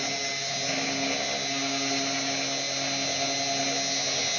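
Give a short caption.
3018 Pro desktop CNC router engraving a thin board: its small DC spindle motor runs at full speed with a steady high whine.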